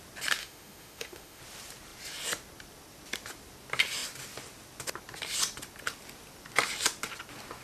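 Paper pages of a leather-covered journal notebook being turned and handled: soft rustles and sweeps every second or two, with a cluster of sharper clicks and taps in the last few seconds as the notebook is closed.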